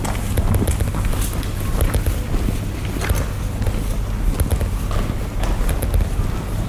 Realejo-San Matias, Granada, Granada, Spain - Soundwalk from Alhambra
I was walking down the street from Alhambra, microphones attached to the backpack. Unfortunately the zipper of bag was clicking while walking. In the beginning you can hear the water streaming down the small channels both side of street.
11 December 2015